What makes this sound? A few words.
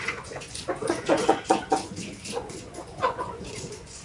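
chicken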